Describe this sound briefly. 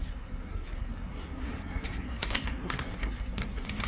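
Plastic wrapping crinkling and rustling, with scattered sharp clicks and taps as hands turn the plastic clock radio over.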